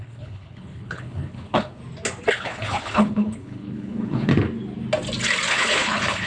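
Water poured from a plastic dipper into an aluminium cooking pot to fill it. A few knocks and splashes come first, as the pot is set down and water is scooped. Then comes a loud, steady pour near the end, lasting nearly two seconds.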